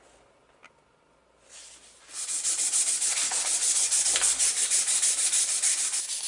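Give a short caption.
Sandpaper rubbing back and forth over a chestnut-wood handle.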